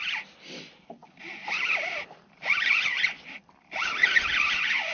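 Spinning reel being cranked to reel in a hooked fish: a whirring, zipper-like buzz in three spurts of about a second each.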